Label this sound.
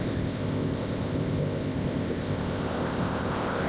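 ocean waves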